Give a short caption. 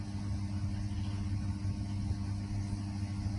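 A steady low droning hum of running machinery, even in loudness throughout.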